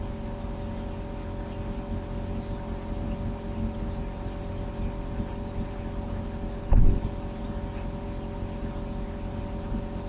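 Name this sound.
hum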